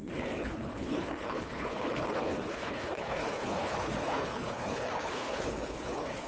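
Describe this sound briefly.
Jet airliner's engines on landing approach: a steady, loud rushing noise.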